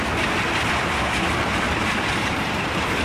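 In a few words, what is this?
freight train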